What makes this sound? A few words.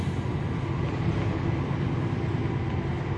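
bus engine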